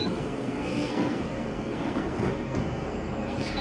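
Office multifunction copier scanning an original: the scanner runs with a faint, steady mechanical sound. A short high beep comes just after the start and another near the end.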